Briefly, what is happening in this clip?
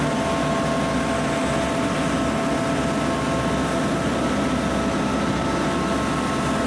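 Rosenbauer Panther 6x6 airport crash tender running steadily, engine and pump giving an even drone with several steady whining tones.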